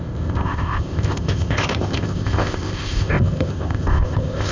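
Bass boat's electric trolling motor running under wind and water against the hull: a steady low hum that gives way to a steady higher whine about three seconds in. Scattered light clicks and a knock near the end.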